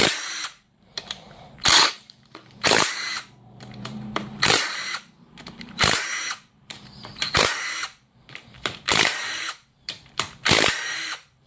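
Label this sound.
cordless drill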